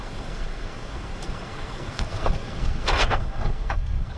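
Wind buffeting the microphone as a steady low rumble, with a few clicks and a short burst of rattling about three seconds in as the receiver cables are handled against the boat's rail.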